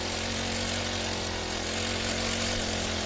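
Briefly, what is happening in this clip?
Small petrol engine of a mini motor-cultivator running steadily as its tines till soil.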